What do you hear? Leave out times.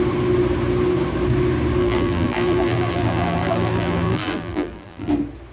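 Microwave oven running with a steady low hum while it reheats melt and pour soap base.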